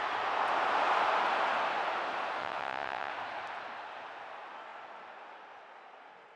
Soundscapes > Other
CRWDReac-SOCCER Millerntor Stadium Crowd Reaction Chance Missed 01 PHILIPP FEIT FCSP 29.546 Sound Of Sankt Pauli
Several authentic live recording from FC St. Pauli’s Millerntor Stadium, capturing the collective reaction of 29,546 fans to a narrowly missed scoring opportunity.
Football, Missed, Soccer, Chance, Reaction, Crowd, SanktPauli, Stadium